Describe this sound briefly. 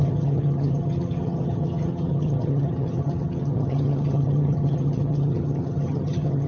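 Consul 16 kg top-load washing machine spinning a load of towels while draining: a steady motor hum with water running out.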